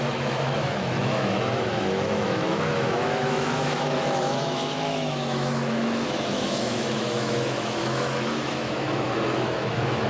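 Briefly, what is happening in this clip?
Several dirt-track race car engines running together, their pitches drifting up and down as the cars move around the track.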